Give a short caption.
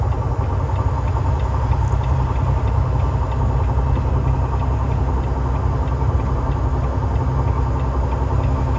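Semi-truck's diesel engine running steadily, heard from inside the cab as a continuous low drone.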